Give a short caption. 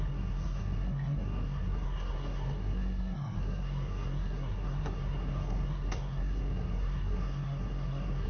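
Heavy recovery wrecker's diesel engine running steadily under load while its winches pull an overturned tanker upright, with a faint steady whine above the drone.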